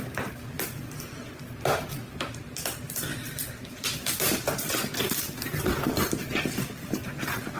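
Hands rummaging through an opened package, crinkling and rustling the packing material, with scattered light clicks and knocks as items are handled; the sharpest come about two seconds and four and a half seconds in.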